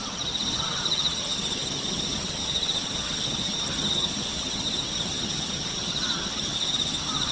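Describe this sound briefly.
Chorus of field insects singing: steady high-pitched trills, one pulsing evenly beneath a continuous higher one.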